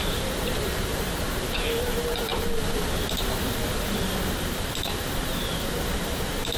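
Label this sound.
computer mouse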